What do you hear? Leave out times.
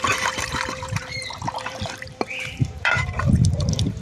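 Water running from a plastic pipe into a shallow clay bowl, trickling and splashing as the bowl fills.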